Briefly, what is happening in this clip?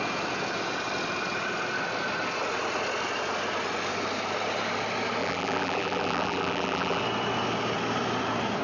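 Leopard 2 main battle tanks driving slowly past in a column: steady running of their V12 diesel engines with a high whine that drifts up and down in pitch.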